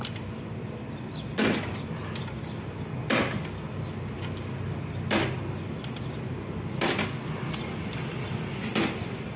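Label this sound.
rocker arm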